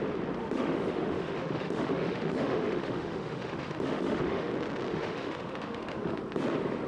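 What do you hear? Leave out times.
Aerial fireworks display.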